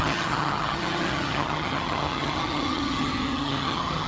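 2018 Kawasaki ZX-6R's inline-four engine running on track, its pitch falling slowly and steadily, over a dense rush of wind noise.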